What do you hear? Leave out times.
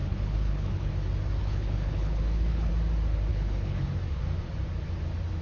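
Interior noise of an Alexander Dennis Enviro400H City hybrid double-decker bus on the move: a steady low rumble of drivetrain and road noise that swells and eases as the bus drives.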